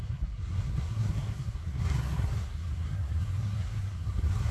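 Honda Talon X4's 999 cc parallel-twin engine working under load as the side-by-side crawls up a rocky ledge. A steady low rumble with two short bursts of throttle, about two seconds in and again near the end.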